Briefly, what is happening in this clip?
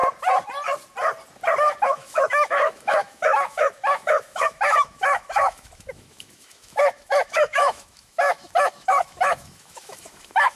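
Beagles baying on a rabbit's scent trail: a rapid, steady run of short calls from several dogs.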